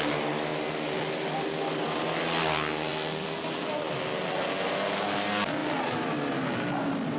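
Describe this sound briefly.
Several race-tuned four-stroke 150 cc underbone motorcycles revving hard as they pass one after another, their engine notes rising and falling and overlapping.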